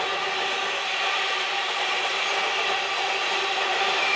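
Empty steel ore wagons rolling past on the rails: a steady grating noise of wheels on rail, with several held ringing tones over it and no regular clickety-clack beats.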